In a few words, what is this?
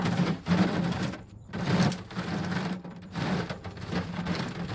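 garden hand cultivator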